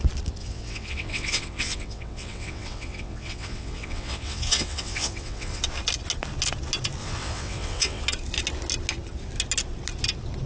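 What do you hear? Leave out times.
Needle-nose pliers working a firmly lodged hook out of a small white bass's mouth.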